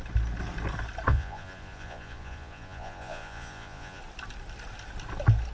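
Muffled underwater noise: a steady low water rumble with a few dull knocks, one about half a second in, another a second later, and a louder one near the end.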